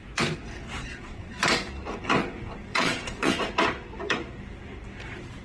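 A series of sharp, irregular metal clacks and knocks from a portafilter being pushed up into the group head of a Milesto Elaine M3 espresso machine and twisted to lock it in.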